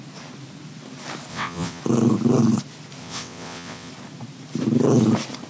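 Small terrier mix growling in play twice, each a short low growl, while mouthing its owner's hand, with light rustling of the bedding in between.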